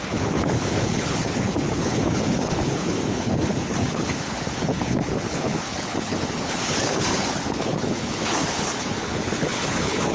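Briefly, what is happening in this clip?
Small sea waves breaking and washing up over a shallow sand-and-pebble shore, with a steady wash and a crackle of spray. Wind buffets the microphone throughout.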